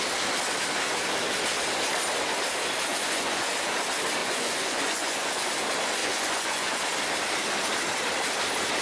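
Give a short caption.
Tank cars of a long freight train rolling steadily past, their steel wheels running on the rails in an unbroken, even wash of noise.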